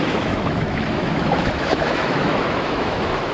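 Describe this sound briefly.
Shallow surf washing in over the sand, a steady rush of breaking waves close by, with wind buffeting the microphone.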